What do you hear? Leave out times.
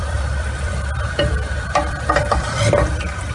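Eggplant pieces frying in hot oil with a faint sizzle.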